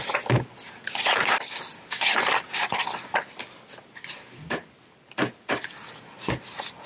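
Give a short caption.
Paper pages of a blank notebook being turned and riffled by hand: irregular crisp rustles and flaps, thicker in some stretches.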